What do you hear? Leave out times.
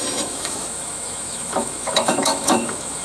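Hand tap in a tap wrench cutting a thread into a steel tube, giving faint scattered metallic clicks and creaks as it is turned.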